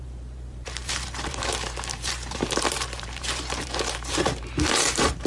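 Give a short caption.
Hands squeezing and pressing soft slime with small beads mixed in, in bursts of crackling, crinkling squishes.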